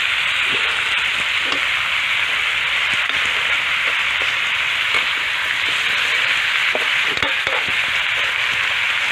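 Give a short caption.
Pork sizzling in a pan as it cooks down for adobo, a steady frying hiss throughout.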